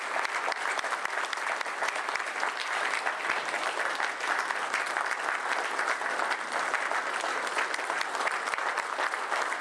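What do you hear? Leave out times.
Audience applauding, a roomful of hands clapping steadily without a break.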